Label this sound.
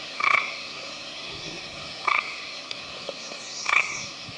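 frog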